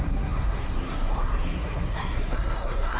SEE UOMO, Changning District - the shopping mall
From the street to go into the shopping mall, Binaural recording, Zoom H6+ Soundman OKM II
Shanghai, China, 23 November 2013